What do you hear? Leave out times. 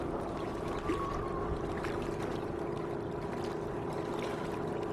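Steady drone of marine diesel engines working as a harbour tug pushes against a container ship's hull.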